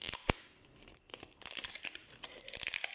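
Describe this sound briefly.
Plastic wrapping on an L.O.L. Surprise toy ball being peeled and crinkled by hand, with scattered sharp clicks.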